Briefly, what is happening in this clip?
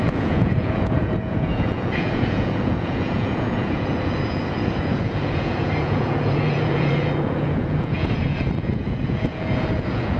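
Freight train with four diesel locomotives hauling double-stack container cars past: a loud, steady rumble of the engines and the wheels on the rails.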